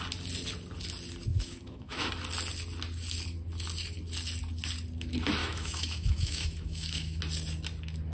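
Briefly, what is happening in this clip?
Crisp, golden deep-fried onion slices being crushed by hand on a plate: irregular dry crackling and crunching throughout. The onions crackle this way because they were fried well and have cooled. A low steady hum runs underneath.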